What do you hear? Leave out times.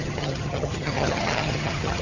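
Lakeshore ambience: water lapping at the rocks, low wind rumble on the microphone and faint voices of people nearby.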